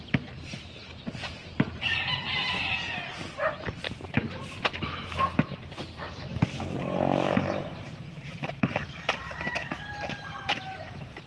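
Basketball dribbled on a concrete street, sharp bounces at an uneven pace. A rooster crows in the background twice.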